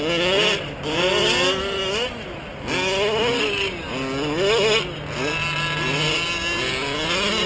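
Small two-stroke engines of 1/5-scale gas RC cars, among them a Losi 5ive-T with a Zenoah 29.5 cc motor and Bartolone exhaust, revving up and falling back again and again with the throttle, several engines at once.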